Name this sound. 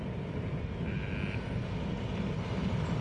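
fire truck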